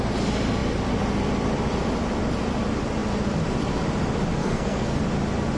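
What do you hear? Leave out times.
Single-girder electric overhead crane travelling along its runway: a steady rumble and hum of its travel drive and wheels on the rails, with a few brief high-pitched squeaks along the way.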